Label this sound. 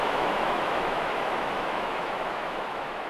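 rushing noise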